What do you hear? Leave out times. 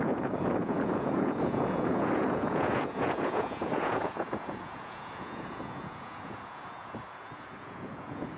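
Buzz of a Parkzone UM P-51D micro RC plane's small electric motor and propeller in flight, mixed with gusting wind.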